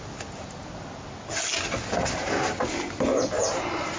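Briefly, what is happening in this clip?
Stiff cardboard template being handled: rustling, rubbing and tapping.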